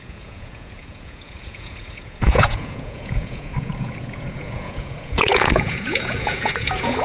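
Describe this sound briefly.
Seawater splashing against a camera held at the surface.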